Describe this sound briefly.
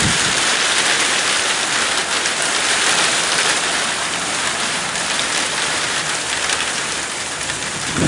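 Steady rain in a storm.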